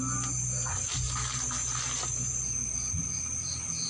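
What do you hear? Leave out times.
Night insects: crickets keep up a steady high trill.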